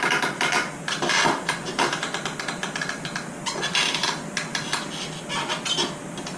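Plastic parts of an Audi S4 B7 headlight assembly creaking, squeaking and clicking in quick irregular runs as they are pried and pulled apart with a screwdriver.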